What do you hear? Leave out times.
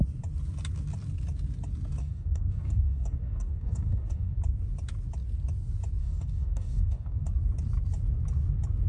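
Low rumble of a car driving slowly over a rough, potholed gravel road, heard inside the cabin, with scattered small clicks and knocks.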